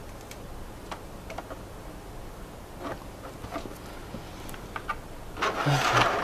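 Small plastic clicks and taps as tiny action-figure parts are handled, then a louder crackling of a clear plastic blister tray being handled, starting about five and a half seconds in and lasting under two seconds.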